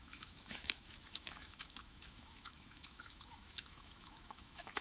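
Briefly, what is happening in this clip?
Dog crunching and chewing a grilled bluefish head: a run of faint, crisp crunches and bites.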